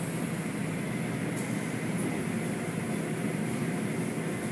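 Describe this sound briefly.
Automatic car wash's spinning cloth brush strips rubbing and slapping over the car, heard from inside the car as a steady mechanical rumble and swish.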